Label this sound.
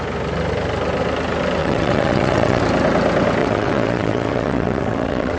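tractor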